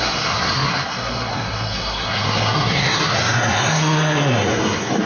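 An engine droning steadily, growing louder through the middle. About four seconds in, its pitch falls away as if it is passing by.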